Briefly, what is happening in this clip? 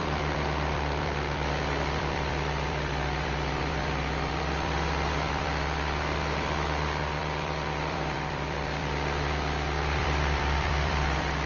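Paramotor engine and propeller running steadily in flight: a loud, unbroken drone made of a stack of even tones over a haze of rushing noise.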